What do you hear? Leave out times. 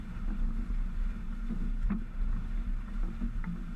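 Steady rush of water along the hulls of a Stiletto 27 catamaran sailing at about 9 to 11 knots, with a low rumble and small scattered splashes.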